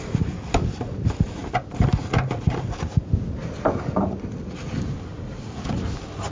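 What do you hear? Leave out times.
Liquid nitrogen being poured from a dewar over a rubber balloon.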